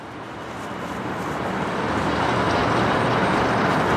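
A rushing noise that swells steadily louder.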